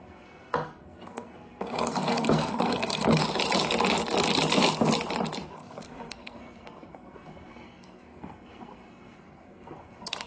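Metal straw stirring iced coffee in a glass mason jar, the ice cubes rattling and clinking against the glass in a quick run of clicks for about four seconds.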